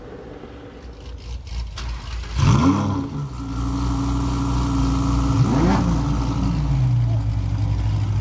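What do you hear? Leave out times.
A first-generation Ford GT's supercharged V8 running at low speed with two short rev blips.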